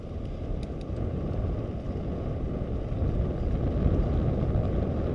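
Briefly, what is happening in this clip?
Wind rushing over the microphone of a camera on a moving bicycle: a steady low rumble.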